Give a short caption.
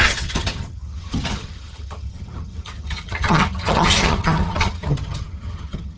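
Knocks, clicks and scraping rustles of objects being handled and moved in a small room.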